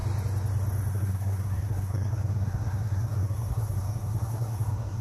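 Outdoor ambience: high-pitched insect buzzing that swells and fades in stretches of a second or two, over a steady low hum.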